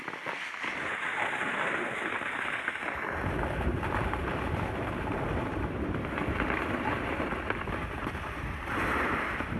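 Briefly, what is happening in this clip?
Wind buffeting the microphone while a snowboarder rides a groomed run, with the hiss of the board sliding over the snow.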